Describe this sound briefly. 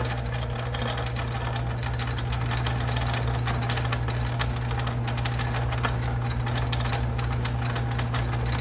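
A few clicks as the Atlas lathe's gearing is shifted.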